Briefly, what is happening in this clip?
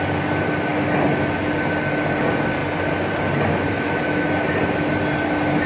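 Steady machinery hum with a constant high whine and a lower tone beneath it, from the motors of an industrial PVC film sheet-cutting machine running.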